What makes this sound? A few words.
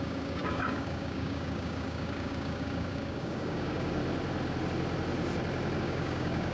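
forklift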